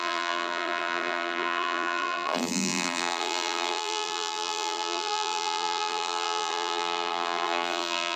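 Kerala temple melam: massed chenda drums played together with long, sustained blasts of brass kombu horns and kuzhal pipes, the held horn notes dominating. The horn chord shifts abruptly about two and a half seconds in and changes again near the end.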